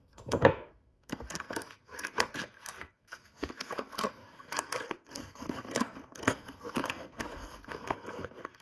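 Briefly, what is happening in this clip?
Cardboard ammunition box and its cardboard cartridge tray being handled while .223 Remington cartridges are pushed one by one into the tray: repeated short scrapes and rustles of cardboard with light clicks.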